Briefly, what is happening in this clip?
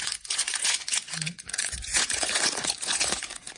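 A plastic Topps baseball card pack wrapper being crinkled and torn open by hand.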